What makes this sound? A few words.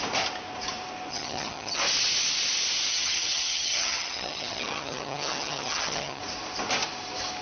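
blow moulding machine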